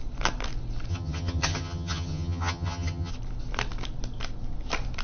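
A deck of tarot cards shuffled by hand: a run of irregular crisp clicks and flicks as the cards slide and snap against each other.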